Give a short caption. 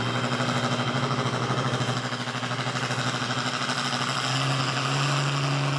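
International Harvester farm tractor engine working hard under full load as it drags a weight-transfer pulling sled.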